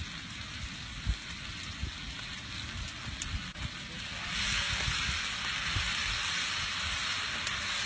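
Mutton frying with a steady sizzle that turns louder about four seconds in.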